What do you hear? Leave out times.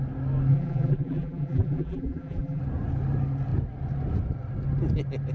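Steady low drone of a car ferry's engines under way, with wind on the microphone and passengers' voices.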